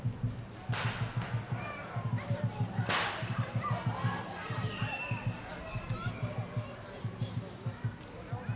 Mott St, New York, NY, USA - Chinese drums and snaps fireworks, Chinatown NY
Lunar New Year Festivities in Chinatown, NY.
Sounds of drums and snaps fireworks
Mott Street, Chinatown.
Zoom H6
16 February, 16:30